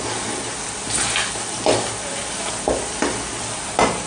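Ground sambal chili sizzling as it fries in oil in a pan, with a stirring utensil knocking and scraping against the pan about six times.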